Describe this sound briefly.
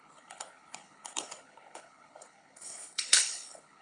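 Light clicks and taps of metal parts as a C-band LNB's screws and lid are worked loose.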